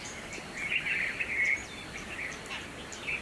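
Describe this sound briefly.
A dense, busy chatter of many bird chirps and calls, with now and then a short, sharp higher note standing out above it.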